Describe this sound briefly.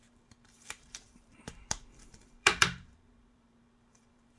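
Trading cards being handled: a string of short clicks and snaps as cards are flipped and slid against one another.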